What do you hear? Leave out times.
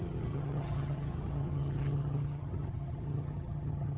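Side-by-side UTV engine running under way, its pitch stepping up and down as the throttle changes.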